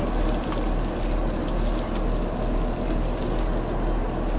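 Water being poured from a container onto the soil at the base of a newly planted tree, a steady splashing trickle over a constant low hum.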